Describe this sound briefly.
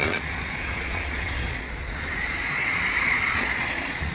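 Electric 1:10 scale RC touring car running laps. Its motor whines, rising sharply in pitch again and again as it accelerates, and the sound swells each time the car passes close by.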